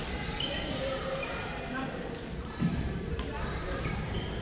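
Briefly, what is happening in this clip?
Badminton play in a reverberant sports hall: repeated sharp racket hits on shuttlecocks and short sneaker squeaks on the court floor, over constant background chatter from players on the other courts.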